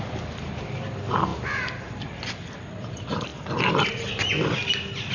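Golden retriever puppy giving a few short, separate vocal sounds as it plays on a garden hose, with small clicks and rustles of it scrambling over the hose.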